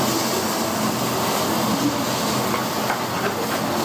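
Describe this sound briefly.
Onion-tomato masala frying in a wok: a loud, steady sizzle with a wooden spatula stirring and scraping the pan.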